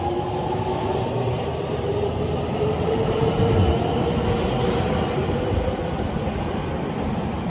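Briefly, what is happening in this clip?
Nagoya Municipal Subway N3000-series train accelerating away from an underground platform.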